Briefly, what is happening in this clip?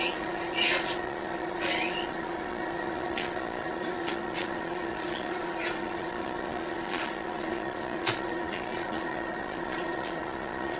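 Inside the cabin of a Scania Citywide CNG city bus: the engine and drivetrain run with a steady hum and a constant low whine, with light clicks and rattles from the cabin fittings.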